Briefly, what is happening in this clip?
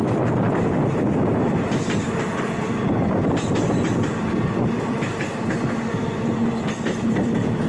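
Passenger train running over a long river bridge, heard from an open coach door.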